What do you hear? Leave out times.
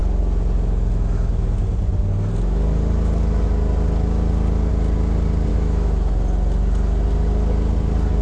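2018 Polaris RZR XP Turbo's turbocharged twin-cylinder engine running while driving, its pitch easing off and picking up again with the throttle.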